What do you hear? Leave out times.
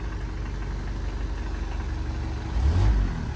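1997 Mitsubishi L300 pickup's engine idling.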